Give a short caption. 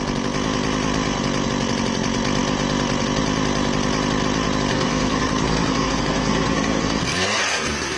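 Husqvarna 122HD60 hedge trimmer's small two-stroke engine running steadily while a screwdriver turns an adjustment screw at its carburetor.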